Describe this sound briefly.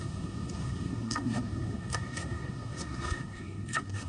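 Scattered sharp clicks and knocks of cooking gear handled on a wooden table, a cleaver and a metal wok, over a steady low outdoor background.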